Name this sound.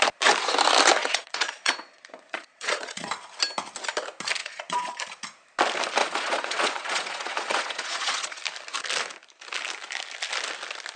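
knife chopping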